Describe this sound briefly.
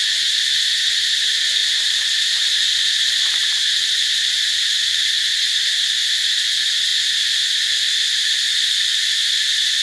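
Dense insect chorus: a steady high-pitched buzz that holds unbroken throughout.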